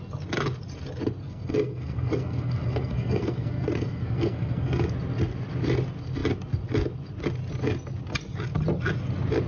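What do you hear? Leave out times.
Hard clear ice being bitten and chewed close to the microphone.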